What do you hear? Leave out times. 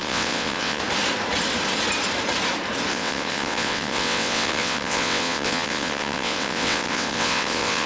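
Freight train wagons rolling past on steel rails: a steady rumble of wheels with the clickety-clack of wheelsets crossing the rail joints.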